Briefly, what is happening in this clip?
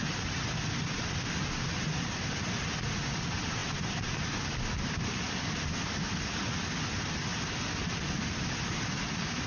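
Steady rushing noise of rain falling and a small waterfall pouring over rock, with a few soft thumps now and then.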